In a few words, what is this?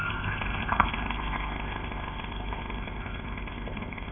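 car engine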